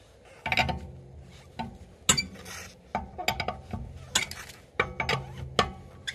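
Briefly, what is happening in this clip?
Steel four-way lug wrench clinking and knocking on a car wheel's lug nuts as they are loosened: a string of sharp metallic clinks and knocks with short pauses between them.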